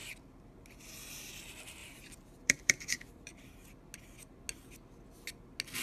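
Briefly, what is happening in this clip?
Palette knife scraping and smearing thick paint across a textured surface in many short, repeated strokes. A few sharp clicks from the knife stand out as the loudest sounds.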